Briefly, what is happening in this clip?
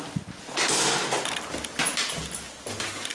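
Keys jangling and irregular clicks, knocks and rustles of handling as a door is unlocked and opened.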